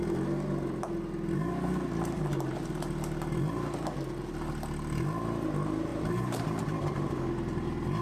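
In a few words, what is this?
car engine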